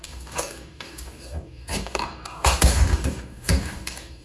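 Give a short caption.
Toy Plymouth Prowler model car clicking and cracking under a bare foot pressing and rocking on it: irregular sharp clicks throughout.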